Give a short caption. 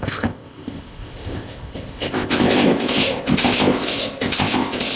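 Come-along being cranked to pull a stuck drain-snake cable out of a sewer pipe: a few scattered metallic knocks.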